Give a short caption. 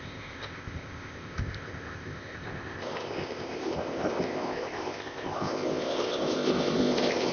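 Sea waves washing and breaking against rocks, with wind on the microphone.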